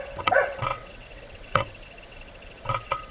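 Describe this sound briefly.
An animal's short, sharp barking calls, about eight of them.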